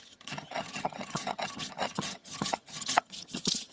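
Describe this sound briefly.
Mustard seeds and green chillies being crushed on a flat stone slab with a hand-held grinding stone (shil-nora): stone scraping on stone, with the seeds cracking in quick irregular clicks. It starts a moment in.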